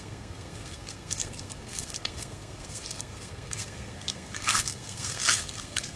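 Dry, papery onion skin crackling and crunching as a whole onion is peeled by hand, in short bursts, the two loudest a little under four and a half seconds in and just after.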